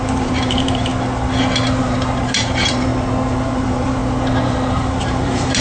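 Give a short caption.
Scattered small clicks and rustles of a power cord's plug and alligator test clips being handled and repositioned, over a faint steady hum.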